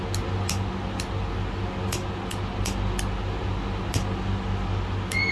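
Scattered sharp clicks at irregular intervals while a handheld thread-burner pen is worked at the embroidery hoop, over a steady low hum. A short high squeak comes near the end.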